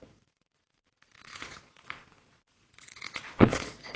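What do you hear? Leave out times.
Scissors snipping through a thin sheet in a few faint cuts.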